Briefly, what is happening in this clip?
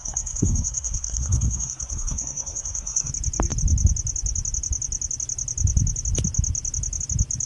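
An insect trilling: a continuous high, rapidly pulsing chirr, over a low irregular rumble, with a couple of sharp clicks.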